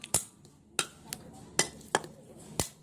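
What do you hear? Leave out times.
Butcher's blade chopping goat meat on a wooden log block: irregular sharp chops, about eight.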